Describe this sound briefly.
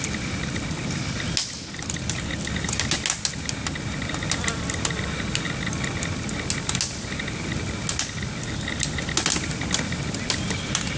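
Fire burning in an upright piano: wood crackling, with irregular sharp pops, some coming in quick clusters, over a steady low hiss.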